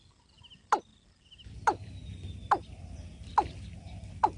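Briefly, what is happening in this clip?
Watercock calling.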